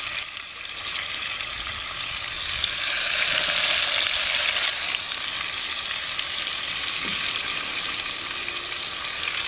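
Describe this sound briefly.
Oxtail with chopped onion and garlic sizzling steadily in hot oil in a cast-iron potjie pot, browning and frying the onions toward glassy.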